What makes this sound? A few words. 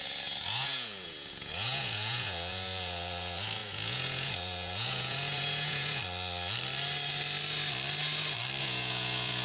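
chainsaw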